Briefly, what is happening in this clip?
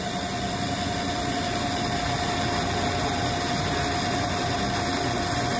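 Carbide-insert milling cutter on a Bridgeport-type mill taking a light finish pass of about two thousandths across a 4140 heat-treated steel shaft, with a steady tone over the hiss of spray-mist coolant, growing gradually louder as the cutter moves into the cut. On this pass the cutter chatters a little.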